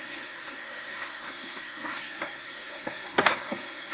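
Whole spices faintly crackling and ticking in oil in a metal pan, with a few sharper clicks about three and a half seconds in.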